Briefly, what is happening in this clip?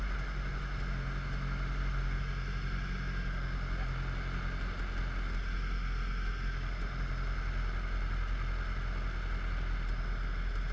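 DHC-1 Chipmunk's piston engine and propeller running steadily in flight, heard from inside the cockpit with air rushing over the canopy: an even drone with a deep rumble underneath.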